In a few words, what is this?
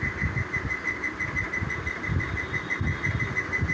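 parakeet chick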